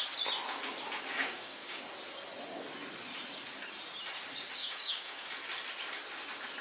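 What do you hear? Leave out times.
A steady, high-pitched insect chorus holding one unbroken note.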